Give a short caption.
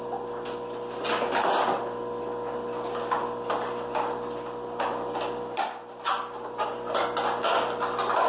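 A small cardboard box and its packaging being handled and opened by hand.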